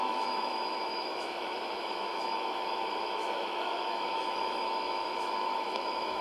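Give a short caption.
Weak shortwave AM signal heard through a Sony ICF-2001D receiver's speaker: steady static hiss.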